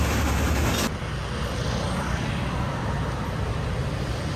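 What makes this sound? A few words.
road traffic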